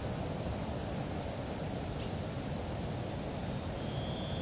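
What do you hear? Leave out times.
Insects holding a steady high-pitched drone, with scattered faint clicks and ticks.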